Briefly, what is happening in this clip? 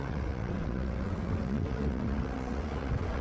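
Street traffic passing with a steady low rumble.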